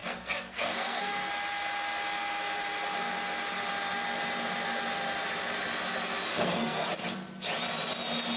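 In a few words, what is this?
drill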